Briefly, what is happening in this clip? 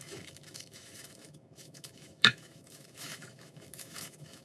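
A bunch of fresh spinach being handled: leaves rustling and stalks being torn apart, and a knife trimming the root ends, with a few sharp knocks.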